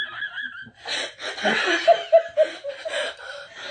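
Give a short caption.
A woman and a boy laughing hard together.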